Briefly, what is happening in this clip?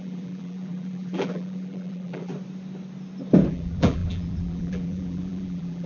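BMW Z4 M Coupe's inline-six idling steadily while still warming up from a cold start. A few sharp knocks cut through the idle.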